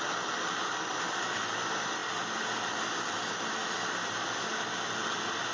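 Countertop blender running at full speed, starting abruptly just after the start: its motor and blade churning cream and canned sweetcorn into a smooth purée. A steady, even whirring.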